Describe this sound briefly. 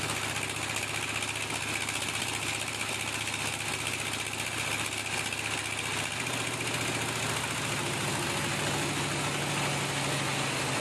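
Band sawmill running steadily, a loud machine drone with a low hum.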